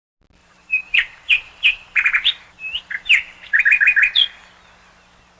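A small bird chirping: a quick string of short, sharp chirps and rapid trills, starting about half a second in and lasting about four seconds.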